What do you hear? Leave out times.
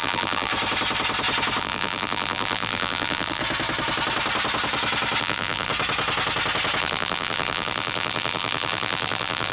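Hydraulic breaker on a remote-controlled demolition robot's arm hammering a concrete floor.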